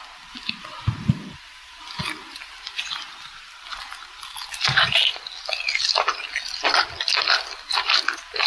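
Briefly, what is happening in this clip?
Close-miked chewing of a seaweed-and-sesame rice ball. A few faint sounds.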